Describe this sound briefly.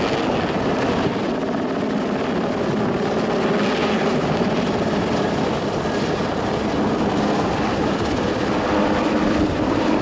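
AS 532 Super Puma helicopter flying a display.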